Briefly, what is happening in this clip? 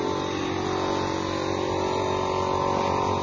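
Multi-crop threshing machine running steadily, its threshing drum spinning with a constant, even hum made up of several steady tones.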